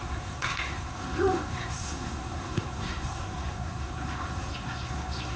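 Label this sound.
human voice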